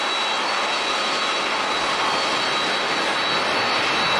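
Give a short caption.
Boeing 767 jet airliner's engines on its landing rollout, a steady rushing noise with a high whine.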